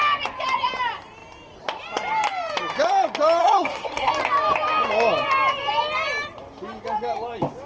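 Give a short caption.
Several girls' voices chanting and cheering together, overlapping.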